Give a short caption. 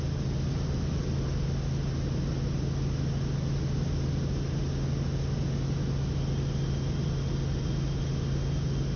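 Helicopter in flight.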